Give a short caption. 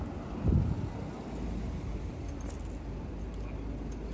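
City street traffic noise: a steady hum of cars on the road.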